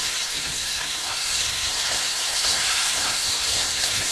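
Chopped onions sizzling steadily in hot oil in a metal kadai, with a spoon stirring them through the pan.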